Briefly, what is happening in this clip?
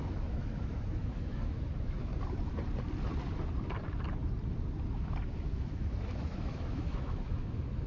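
Steady rushing noise of wind buffeting the microphone, over the sound of the spillway's water running with its gates open.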